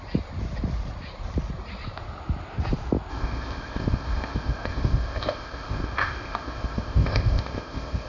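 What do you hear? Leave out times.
Footsteps on hard ground at a creek's edge: irregular short knocks and scuffs.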